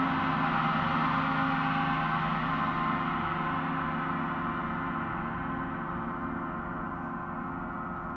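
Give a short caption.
Large Paiste gong played continuously with a soft felt mallet, giving a dense wash of many overlapping tones.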